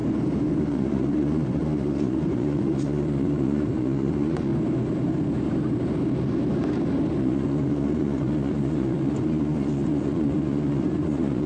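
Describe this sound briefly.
Boeing 757 jet engines and rushing airflow heard inside the passenger cabin during the climb after takeoff: a loud, steady, low rumble that holds even throughout.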